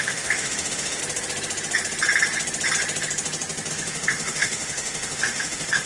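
Small toy steam engine running, a rapid even ticking beat from its little cylinder and flywheel, with a few sharper metallic clicks.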